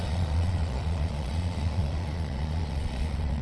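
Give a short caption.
BNSF diesel freight train rumbling as it moves away along the track, a low steady rumble that slowly fades.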